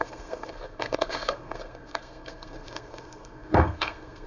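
Rustling and light clicks of a salt carton and teaspoon being handled. About three-quarters of the way through there is one sharp knock as the carton is set down on a wooden table.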